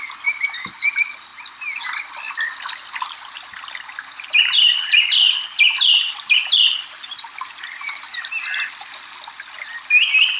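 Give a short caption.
Small songbirds chirping and trilling repeatedly over a steady rush of running water.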